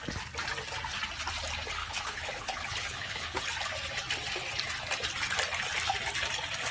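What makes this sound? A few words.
fountain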